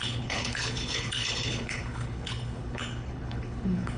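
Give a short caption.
Steak knife and fork scraping and clicking against a plate while slicing steak.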